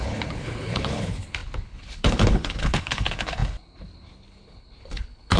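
Skateboard wheels rolling on a wooden mini ramp, then the board clattering and smacking against the ramp in a run of knocks about two seconds in. After a short lull there is one more sharp wooden clack near the end.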